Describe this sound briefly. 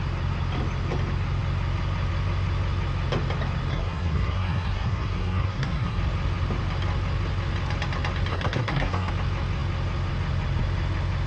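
Vehicle engine running with a steady low hum.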